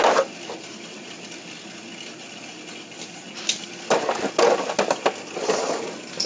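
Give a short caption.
Plastic dolls and toy pieces being handled in a toy dollhouse, giving irregular clacks and knocks.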